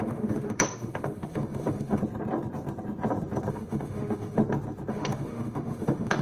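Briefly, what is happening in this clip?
Pestle pounding and grinding in a mortar, crushing dried herbs, red salt and wood chips: a fast, irregular run of knocks and gritty scrapes.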